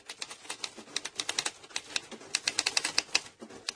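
A typewriter being typed on: a quick, uneven run of key strikes.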